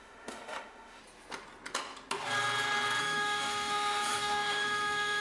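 One-horsepower electric meat grinder switching on about two seconds in and then running steadily with a hum, grinding meat. A few light clicks come before it starts.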